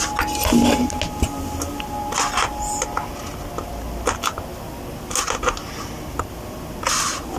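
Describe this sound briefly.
Multimeter probe tips tapping and scraping on the LED board of an opened LED floodlight as each LED is tested in turn: quiet, scattered light clicks and short scratches at an irregular pace.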